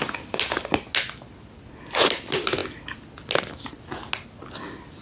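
Close-up chewing of a soft foam marshmallow Santa candy: faint, scattered wet mouth clicks and smacks with short quiet gaps between.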